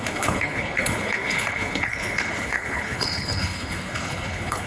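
Table tennis ball struck in a steady rhythm: seven sharp pings, about three a second, stopping about three seconds in.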